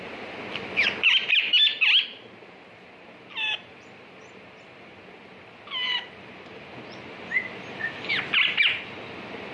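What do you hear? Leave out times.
Rose-ringed parakeet calling.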